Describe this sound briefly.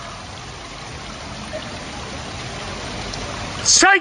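A whistle blown in two steady, high blasts.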